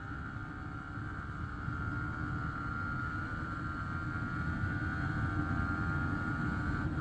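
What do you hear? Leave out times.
Yamaha R15 V3's 155 cc single-cylinder engine running hard at speed, with heavy wind rush on the microphone.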